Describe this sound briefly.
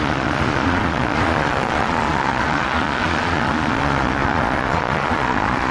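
Road traffic passing close by, over the steady hum of a diesel engine from the long-reach demolition excavator working at the building.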